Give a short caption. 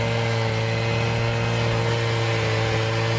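Backpack brush cutter's small engine running steadily at high speed, its pitch shifting a little a few times.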